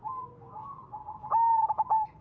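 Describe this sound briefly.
Zebra dove (perkutut) singing.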